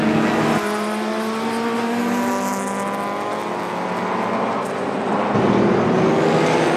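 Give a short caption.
Classic touring race cars passing at speed, several in turn, their engines climbing in pitch under acceleration and dropping back at gear shifts.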